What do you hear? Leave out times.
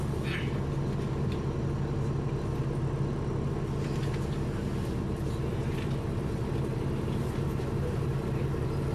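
Interior of a 2009 NABI 416.15 transit bus standing still with its engine idling, heard from a seat near the back.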